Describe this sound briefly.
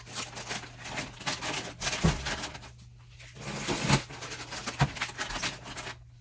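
Crinkling and rustling of plastic popcorn snack bags being handled and set into a clear plastic bin on a wire shelf, with short pauses and occasional light knocks.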